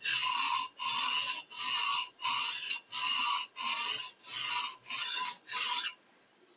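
Steel blade of a Kirschen 6mm mortise chisel rubbed back and forth on a 1000-grit diamond sharpening stone, about two strokes a second, grinding a primary bevel and stripping the factory lacquer from the blade. The strokes stop about a second before the end.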